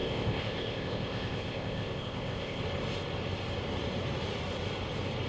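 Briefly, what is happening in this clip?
Airbus H135 helicopter's turbine engines and rotors running on the ground before lift-off: a steady, high turbine whine over a dense rushing noise.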